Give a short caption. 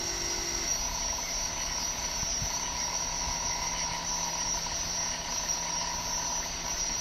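Stepper motors of a small CNC laser engraver whining as they drive the laser head through an engraving job, steady tones of a few pitches switching on and off as the axes move.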